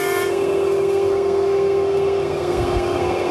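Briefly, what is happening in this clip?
Axminster Trade planer-thicknesser with a spiral cutter block of indexable tungsten-carbide inserts, running with a steady hum.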